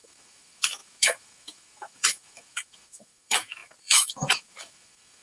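Light, irregularly spaced clicks and taps of handling as a varnish brush is brought to a fly held in a tying vise, the loudest couple about four seconds in.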